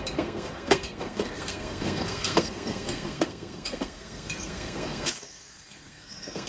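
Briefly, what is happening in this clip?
Steel wheels of a slow-moving vintage electric train rolling along the rail right beside a microphone at track level, with a continual run of clicks and clacks from the wheels over the rail.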